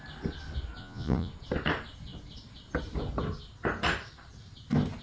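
Knocks and clatter of wooden parts being handled: a plywood planer jig holding an electric hand planer, with the planer's motor not running. The loudest knock comes about four and a half seconds in, followed by a short scrape as the jig is moved.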